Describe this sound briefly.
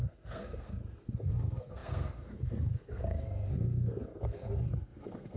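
Lions growling while feeding on a wildebeest carcass.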